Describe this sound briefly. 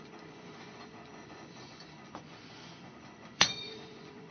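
A tuning fork tuned to A, from a C-major set of 256–512 Hz, rings with a steady pure tone after being struck and fades away.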